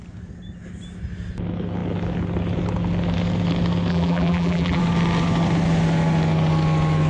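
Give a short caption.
Motorboat engine running across open water.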